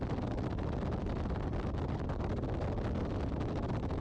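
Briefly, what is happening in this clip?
Motorcycle riding at a steady cruising speed: engine drone and road noise under heavy wind rush on the microphone, steady throughout with no change in speed.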